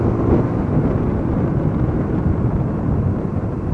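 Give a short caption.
Kawasaki Bajaj CT100 100cc single-cylinder motorcycle running at a steady cruise, its engine hum under heavy wind rushing over the camera microphone.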